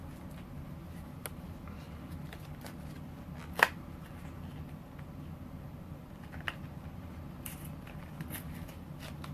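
Uno playing cards being handled and laid out: faint card and packaging rustles and light clicks, with one sharper click about three and a half seconds in, over a low steady hum.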